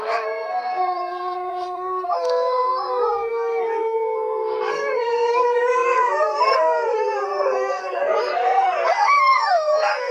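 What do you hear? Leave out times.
Several huskies howling together, long wavering howls overlapping in a chorus.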